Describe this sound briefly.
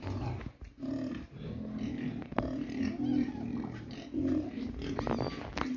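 Young pigs in a pen grunting, rough low grunts coming in irregular bursts, with scattered sharp clicks.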